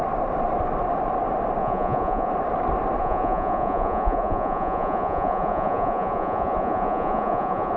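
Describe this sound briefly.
Whitewater of river rapids rushing and splashing close around a kayak.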